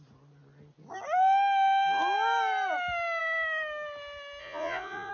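Two lynx yowling. A long, drawn-out wail starts about a second in and slowly falls in pitch, a shorter rising-and-falling call overlaps it, and another wail begins near the end.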